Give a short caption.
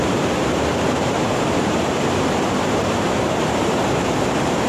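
Steady rush of water pouring over a low spillway, an even hiss that does not let up.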